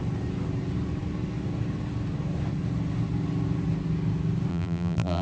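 A steady low mechanical hum, like an engine running. About four and a half seconds in, an animal's call with several stacked tones begins.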